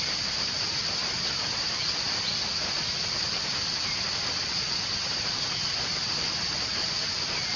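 Steady high-pitched drone of insects, unchanging throughout, over a soft even hiss of outdoor background noise.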